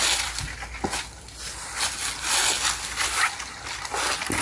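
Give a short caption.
Irregular rustling and scraping with scattered clicks as a stone-weighted throw cord is handled and pulled back down through a tree's branches.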